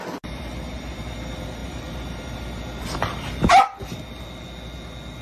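A dog gives one short, loud bark a little under three and a half seconds in, with a fainter sound just before it, over a steady background hiss.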